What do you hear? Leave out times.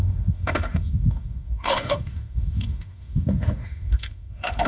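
Plastic plates and bowls being washed by hand in a metal basin: irregular knocks and clatters as the dishes are picked up, set down and scrubbed, over a steady low rumble.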